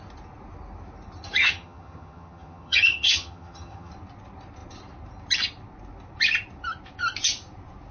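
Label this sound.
budgie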